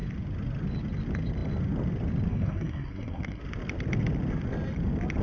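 Mountain bike rolling along a gravel track: a steady low rumble of tyres and wind on the microphone, with small clicks and rattles from about three and a half seconds in.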